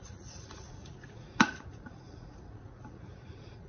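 A small plastic bottle being handled: a single sharp knock about one and a half seconds in, over quiet room tone.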